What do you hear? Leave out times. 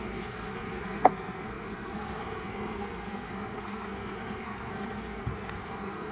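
Honeybees buzzing around an opened hive, a steady hum; the colony is calm despite being brushed off the combs.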